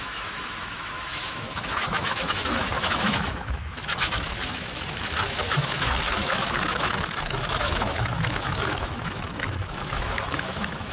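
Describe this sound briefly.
Wind buffeting the microphone on a moving motorcycle, a loud rushing noise with road noise underneath.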